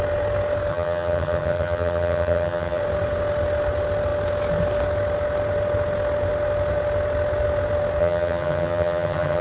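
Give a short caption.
Steady hum of an idle 3D printer's cooling fans.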